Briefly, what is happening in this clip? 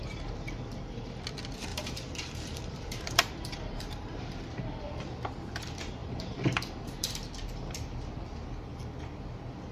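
Irregular small clicks, taps and light clatter of hands handling a car stereo head unit's sheet-metal chassis, circuit boards and ribbon-cable connectors, over a steady low background hum.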